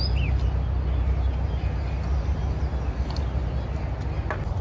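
Steady low outdoor rumble. A bird gives a short whistled call in the first half-second, and there is a single light knock a little past the middle.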